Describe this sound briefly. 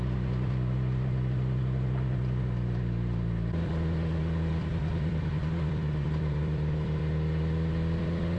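Motorcycle engine running as the bike rides along.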